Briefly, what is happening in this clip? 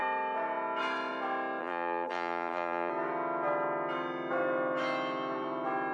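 Bells struck one after another in a slow, uneven sequence, each note ringing on under the next.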